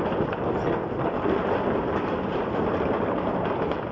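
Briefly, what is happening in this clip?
Motorcycle riding across a wooden-plank bridge: a steady, dense clatter of the planks knocking under the tyres, blended with the motorcycle's running noise.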